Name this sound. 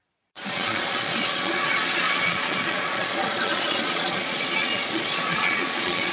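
vacuum cleaner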